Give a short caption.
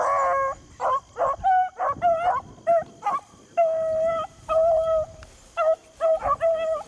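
Beagles baying on a rabbit's trail.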